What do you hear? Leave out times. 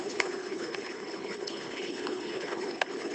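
Steady rain falling on the river and the small open boat, a constant hiss broken by irregular sharp ticks of drops.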